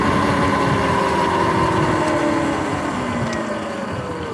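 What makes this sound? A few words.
electric motorbike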